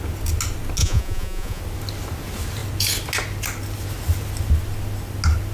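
Scattered small clicks and taps of tools being handled against a power supply circuit board during desoldering, with a sharper cluster of clicks about three seconds in, as the soldering iron and a spring-loaded desoldering pump are set to the joints.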